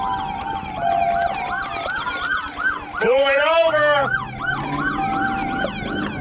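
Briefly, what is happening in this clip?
Police sirens sounding during a vehicle pursuit.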